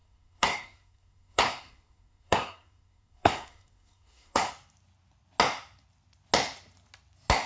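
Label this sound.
knife chopping wood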